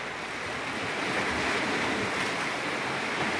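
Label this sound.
sea water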